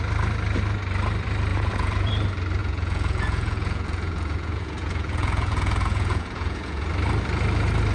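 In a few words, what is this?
tractor engine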